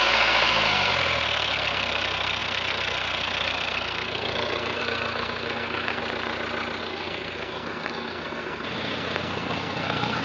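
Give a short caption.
ARO 244 off-roader's engine idling steadily.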